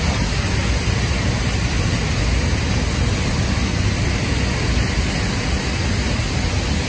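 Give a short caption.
Steady hiss of many pop-up lawn sprinklers spraying water over grass, with a steady low rumble underneath.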